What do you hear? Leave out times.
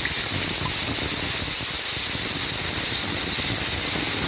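Heavy rain falling steadily, a dense hiss of drops on leaves and ground.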